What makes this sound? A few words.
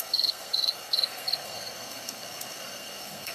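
cricket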